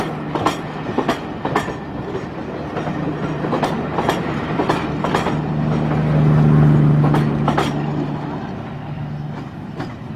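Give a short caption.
Passenger coaches of a steam-hauled train rolling past close by, their wheels clicking irregularly over rail joints over a steady rumble.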